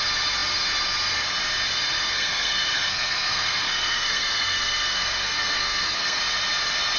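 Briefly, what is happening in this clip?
Hand-held hot-air plastic welder running steadily, its blower motor giving a high whine with several steady tones.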